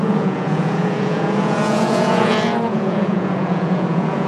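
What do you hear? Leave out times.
A pack of pure stock race cars running laps on a short oval, several engines rising and falling in pitch as cars pass one after another.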